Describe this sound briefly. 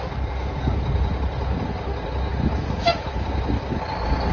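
Straight-piped diesel semi truck engines pulling away. The exhaust note climbs through each gear and drops back at every shift. After a sudden cut, a tractor-trailer passes at highway speed.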